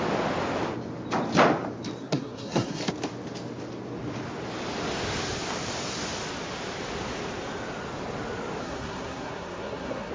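Rough sea running against a ship in heavy weather: a steady wash of water and wind. A quick run of sharp knocks and slaps comes about one and a half seconds in, and a rising hiss of spray about halfway through.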